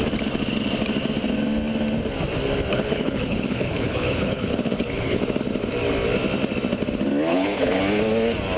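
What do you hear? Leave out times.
Dirt bike engine running under load on a trail ride, its pitch repeatedly climbing as it accelerates and falling back as the throttle is rolled off.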